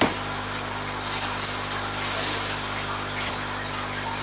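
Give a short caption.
Steady low hum of aquarium pumps with water bubbling and trickling in the tank. A few short knocks or splashes break in.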